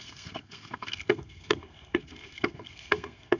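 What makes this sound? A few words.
fishing reel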